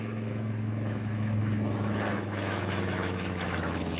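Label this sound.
aircraft engine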